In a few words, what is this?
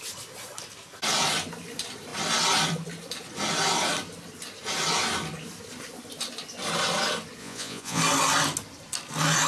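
wood rasping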